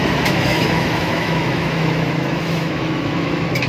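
A steady low mechanical hum, with a few light clicks near the start and near the end.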